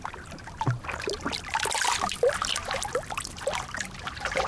water on rocks, calm, manitoulin
Calm water light lapping onto rocks, summer (2008). Zoom H2 internal mics.
calm, rocks, water